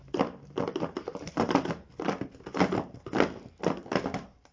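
Cellophane shrink-wrap on a smartphone box crinkling and rustling under the fingers as the box is opened, in short scratchy bursts about two a second.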